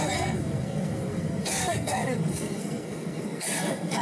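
Steady low rumble of a road vehicle driving, heard from inside its cabin. Over it come three short bursts of a person's voice, one near the start, one a little under two seconds in and one near the end.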